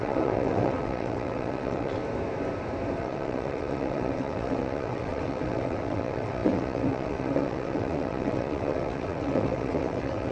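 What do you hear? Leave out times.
JR 211 series electric train running at line speed, heard aboard its motor car with externally ventilated traction motors: a loud, steady motor and fan whine over wheel and track rumble.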